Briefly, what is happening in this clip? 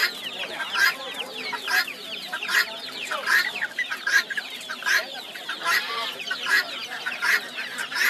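A crowd of caged chickens, young birds and chicks, calling all at once.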